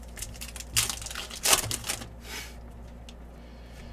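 Foil wrapper of a trading card pack crinkling and tearing as it is pulled open, in a few short crackling bursts; the loudest comes about one and a half seconds in.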